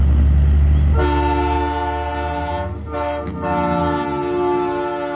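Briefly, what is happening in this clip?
Semi truck's engine running low as it approaches.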